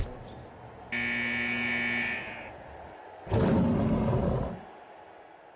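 A short thud, then a steady buzzer tone for about a second and a half, then a loud bear roar lasting about a second that fades away.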